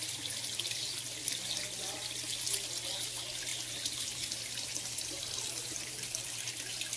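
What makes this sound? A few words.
trickling water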